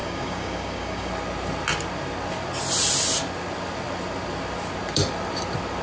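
A short spray hiss lasting well under a second, around the middle, between sharp clicks of tools or parts being handled; the loudest knock comes near the end. A steady low hum runs underneath.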